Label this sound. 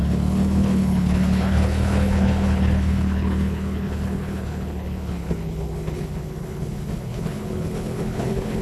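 UTV engine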